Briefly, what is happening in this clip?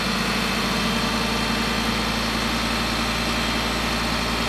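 The Hino Dutro's 4.0-litre N04C turbo diesel runs steadily while the Tadano crane's boom is worked.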